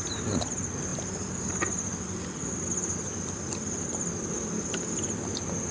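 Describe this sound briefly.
A steady, high-pitched insect trill that pulses rapidly and runs without a break. Under it come a few faint light clicks of a bamboo skewer picking at snail shells.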